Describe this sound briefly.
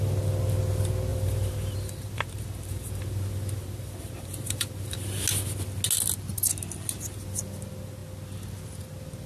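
A handheld wire stripper/crimper clicking and snapping as blue insulated spade connectors are crimped onto the wires.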